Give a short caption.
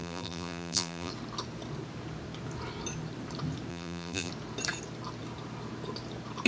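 A person chewing and eating garlic bread and fettuccine alfredo: soft mouth sounds, with a few short sharp clicks.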